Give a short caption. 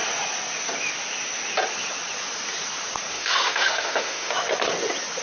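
Scattered light metal clinks and taps from an aluminium mess tin and its lid as they are set on a small gas camp stove and handled, over a steady high-pitched hiss.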